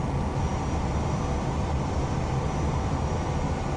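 Steady low rumble of airflow and engines heard inside an Airbus A320 cockpit on short final, a couple of hundred feet above the runway, with a faint high whine over it.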